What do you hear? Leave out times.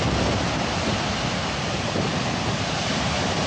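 Heavy surf from a rough sea: big waves breaking and washing up a sandy beach in a steady rush, with wind buffeting the microphone.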